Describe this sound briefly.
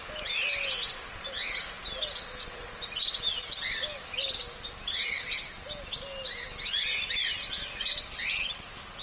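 Small birds chirping and singing throughout, many quick rising and falling notes overlapping, faint, with a few lower calls now and then.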